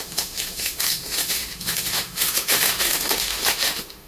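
Thin clear plastic bag crinkling between the fingers as it is squeezed and shaken to empty out glitter: a quick, irregular run of crackles that stops shortly before the end.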